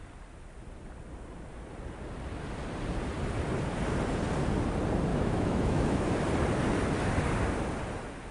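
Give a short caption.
Sea waves breaking and washing up a shingle beach.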